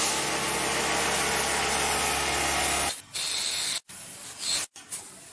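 Automatic bar feeder and rotor-forming lathe running: a steady, loud machine hum with a hiss that drops suddenly a little over two and a half seconds in to quieter machining noise broken by two brief gaps.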